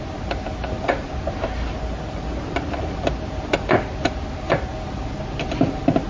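Irregular light clicks and taps of a plastic scale-model truck cab being handled, with fingers pressing its parts together. The loudest clicks come about three and a half and four and a half seconds in, with a few more near the end, over a faint steady hum.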